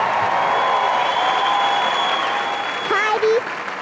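A large studio audience applauding, with a voice heard briefly over it near the end.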